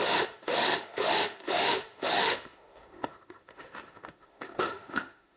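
Small electric food processor pulsed in about six short bursts, roughly two a second, its blades churning cooked chestnuts in syrup into a thick, still chunky puree. It stops about two and a half seconds in, followed by a few light clicks and one sharp click as the plastic lid is lifted off.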